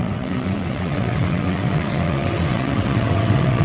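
Sydney Trains double-deck electric train arriving at the platform, its running rumble growing louder as it draws alongside, with a faint whine coming in during the second half.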